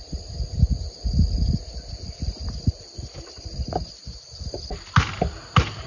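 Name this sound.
machete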